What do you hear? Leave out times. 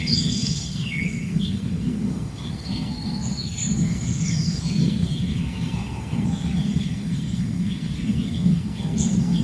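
Small songbirds chirping and calling, many short high notes scattered throughout, over a steady low background rumble.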